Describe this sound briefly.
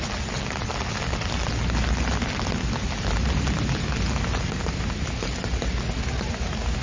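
Steady rain falling, with many separate drops ticking sharply over an even hiss and a low rumble underneath.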